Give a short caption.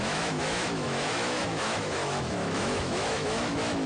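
Supercharged burnout cars' engines revving hard, with their pitch swinging up and down as the rear tyres spin in smoky burnouts.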